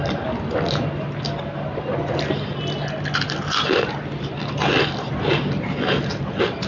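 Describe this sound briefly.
Close-up eating sounds.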